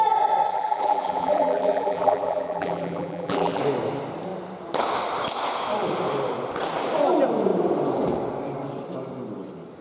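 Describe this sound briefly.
Basque pelota rally: the ball hit again and again and smacking off the walls and floor of an indoor court, each impact echoing in the hall, with players' voices calling out between shots.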